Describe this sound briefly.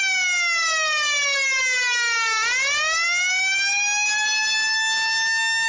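Old-model S0 electric motor siren wailing.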